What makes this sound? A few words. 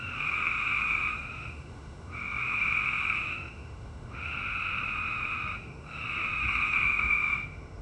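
animal calls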